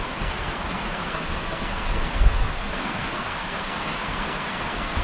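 A rocky upland stream running steadily, an even rush of water, with a brief low rumble about two seconds in.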